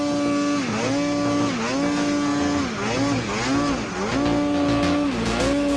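Snowmobile engine running at high revs while riding through deep powder. Its pitch holds steady, then dips briefly and climbs back, about six times over the stretch.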